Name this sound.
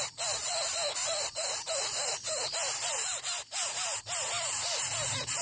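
bird chicks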